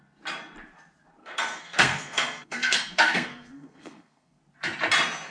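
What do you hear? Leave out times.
Metal bed-frame slat rails clattering against the frame's metal side rails as they are slid in and dropped into their slots: a series of sharp metallic knocks and rattles in several groups.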